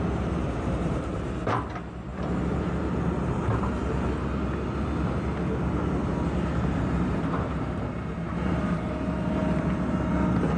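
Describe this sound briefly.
Diesel engines of a crawler excavator and a single-drum vibratory roller running steadily under load as the excavator's bucket pushes the roller up a rough gravel road.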